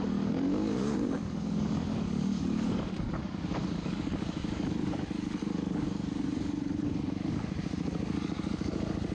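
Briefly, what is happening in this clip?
Enduro motorcycle engine running under way, its pitch rising and falling with the throttle, with short revs a few times.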